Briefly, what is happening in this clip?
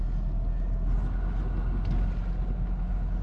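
A sailboat's engine running steadily under way: a constant low hum with a faint steady whine, and a few knocks as fenders are handled on deck.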